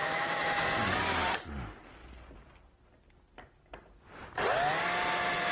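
DeWalt 18-volt cordless drill boring holes into a solid maple drawer front, its motor running with a steady whine. It winds down about one and a half seconds in, then, after a quiet pause, rises in pitch as it spins up again about four and a half seconds in and keeps drilling.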